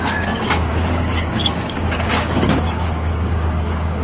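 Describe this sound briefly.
Diesel engines of excavators and dump trucks running steadily, with scattered clanks and thuds as rock is dropped into a steel truck bed.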